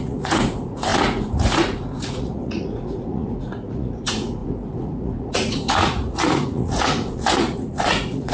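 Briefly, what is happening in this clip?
Biting and chewing cooked corn on the cob: runs of short, crisp crunches as kernels are bitten off the cob, broken by two brief quieter pauses.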